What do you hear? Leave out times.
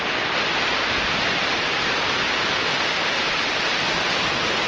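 Ocean surf breaking and washing up a sandy beach, a steady, unbroken noise of waves.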